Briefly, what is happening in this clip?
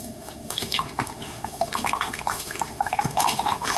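Wooden chopsticks stirring dry yeast into liquid in a glass measuring cup, clicking and scraping against the glass in quick, irregular taps.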